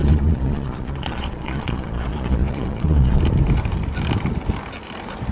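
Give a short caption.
Mountain bike riding along a paved path: a low rumble of wind buffeting the microphone and the tyres rolling, surging and easing, with frequent small knocks and rattles from the bike and its packs.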